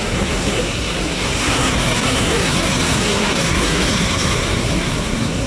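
Large ocean waves breaking and washing up the shore in a steady rush of noise, swelling and getting brighter about one and a half seconds in as a wave surges in.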